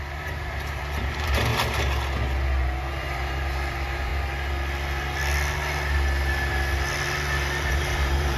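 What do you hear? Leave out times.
Compact tractor engine running steadily while towing a sled through snow, with a low, continuous drone.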